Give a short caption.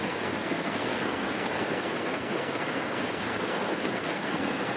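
Rain falling steadily and loudly onto wet paving, potted plants and garden foliage, an even hiss with slight swells in intensity.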